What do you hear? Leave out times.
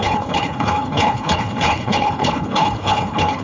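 Fishing boat's inboard engine running steadily, with an even, fast pulsing beat.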